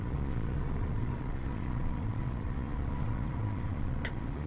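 Valtra tractor running steadily while pulling a round baler through swaths of grass, a constant low engine drone. One short sharp click sounds about four seconds in.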